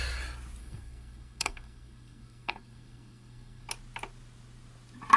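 Small tools being handled on a metal work plate: a soft scrape at first, a few isolated light clicks, then a louder knock and rustle near the end as the soldering iron is taken up.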